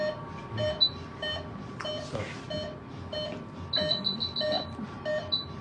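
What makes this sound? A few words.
patient monitor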